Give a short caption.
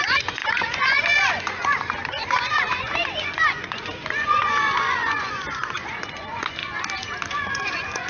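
Children's high-pitched voices calling out and chattering, several overlapping at once, with no clear words.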